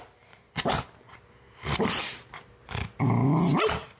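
Shetland sheepdog barking on the "speak" command. Several short barks come about a second apart, then one longer, drawn-out call rising in pitch near the end.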